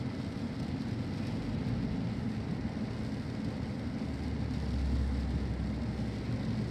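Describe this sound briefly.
Steady inside-the-cabin noise of a car driving on a wet road in the rain: a low engine and tyre rumble under the hiss of rain and spray on the car.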